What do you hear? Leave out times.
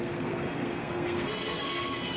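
JR East 185 series electric multiple unit running through yard tracks.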